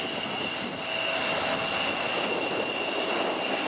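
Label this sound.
jet engine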